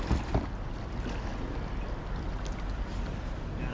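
Steady rush of fast river water splashing around a kayak, with wind buffeting the microphone, and two brief thumps about half a second in.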